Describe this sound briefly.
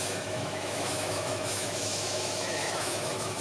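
Linear weigher for powder running: a steady electric hum from the vibratory feeder pans as they shake powder into the weigh buckets.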